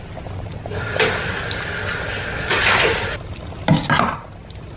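A steady hiss lasting about two seconds, then a metal ladle knocking twice against the soup pot.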